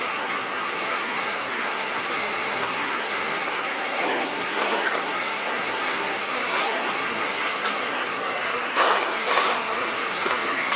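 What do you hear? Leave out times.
Container freight wagons rolling past on the rails: a steady rush of wheel noise.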